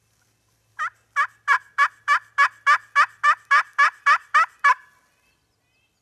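Turkey yelping: a run of about fourteen evenly spaced yelps, roughly three a second, growing slightly louder and then stopping abruptly.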